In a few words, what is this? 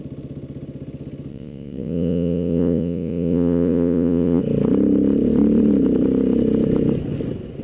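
motorcycle engine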